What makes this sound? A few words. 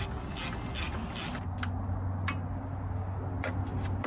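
ratchet wrench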